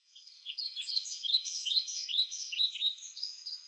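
Small birds chirping: quick, high, overlapping chirps, several a second, many sliding sharply down in pitch.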